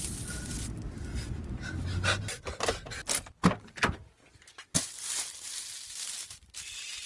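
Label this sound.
plastic bag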